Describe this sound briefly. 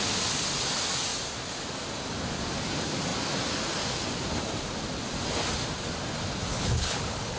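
Heavy ocean surf crashing into a rocky inlet and water pouring back off the rock ledges: a continuous loud rush that swells with each incoming wave, broken by several short low thumps.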